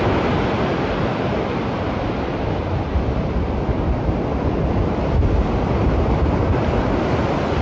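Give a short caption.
Ocean surf breaking and washing up a flat sandy beach.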